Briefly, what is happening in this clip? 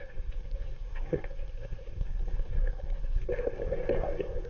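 Muffled underwater sound through a camera housing: an uneven low rumble.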